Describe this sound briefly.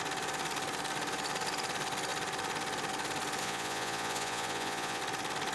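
8mm film projector running: a steady mechanical whir with a constant whine that does not change as the scenes cut.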